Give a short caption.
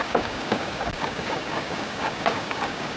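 Scattered knocks and taps of wooden timbers being handled as a squared post's tenon is lined up over a beam's mortise; about half a dozen irregular knocks.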